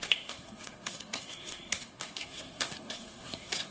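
A tarot deck being shuffled by hand: a run of irregular card clicks and flicks.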